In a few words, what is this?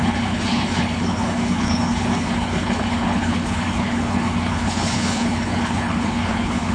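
diesel locomotive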